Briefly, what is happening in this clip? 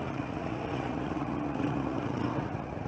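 A motor vehicle engine running close by.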